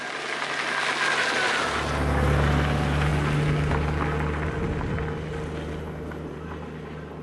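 Honda GL1800 Gold Wing's flat-six engine running with its tyres on gravel as the motorcycle rides past, growing louder to a peak about two and a half seconds in, then fading as it rides away.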